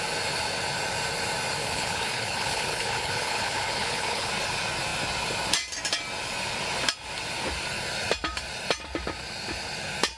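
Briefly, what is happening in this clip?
Steady roar of a camp gas burner, broken by a few sharp clinks of glass and metal against a stainless steel pot as a bottle of sauce is poured in.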